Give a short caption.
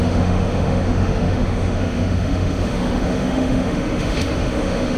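Hyundai crawler excavator's diesel engine running steadily under load as it digs and swings to load a dump truck, with a few faint knocks of rubble.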